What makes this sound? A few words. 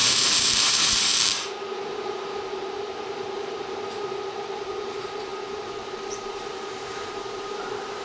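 TIG welder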